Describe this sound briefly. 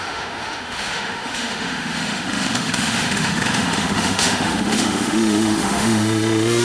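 Mitsubishi Lancer Evo IX rally car's turbocharged four-cylinder engine approaching at speed, growing louder.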